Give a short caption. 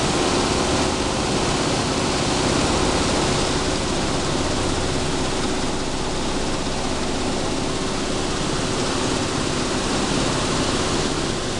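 Sunflower seed dehulling and cleaning machinery running steadily: a continuous loud rushing noise with a faint steady hum.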